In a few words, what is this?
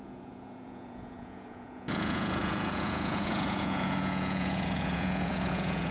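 aircraft engine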